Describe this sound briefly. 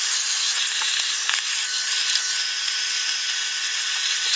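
Vacuum cleaner running loudly and steadily, its motor whining as the hose nozzle sucks dust out of a gas heater's fan compartment, with a few light knocks as the nozzle hits the metal casing.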